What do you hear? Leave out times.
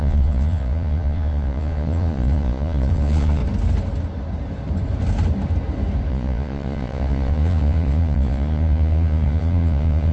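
Inside a coach bus cab at highway speed.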